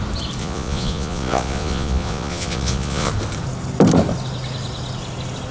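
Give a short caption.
Low rumble of a loaded flat cart's wheels as it is pushed across the yard with an elm slab on it.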